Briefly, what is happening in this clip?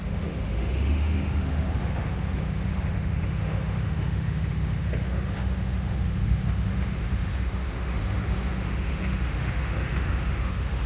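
New Holland TN75 tractor's four-cylinder diesel engine idling steadily.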